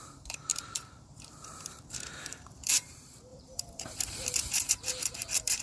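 A Leatherman Wave multitool's file scraping and clicking between the contacts of a Square D well-pump pressure switch, cleaning the contacts so that the switch will close and start the pump. Irregular scrapes and clicks, with one sharp click about three seconds in and a quick run of them near the end.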